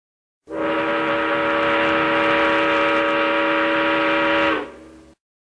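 Train horn sounding one long blast of several tones together, held for about four seconds and then cut off.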